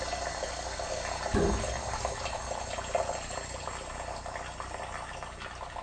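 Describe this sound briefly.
Water running and trickling in a hydrostatic test machine as the cylinder's test pressure is relieved, slowly fading away.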